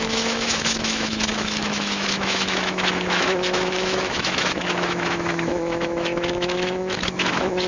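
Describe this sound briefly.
Benelli 600i inline-four engine running at steady highway speed, its note rising and falling gently with the throttle over a constant rush of wind and road noise.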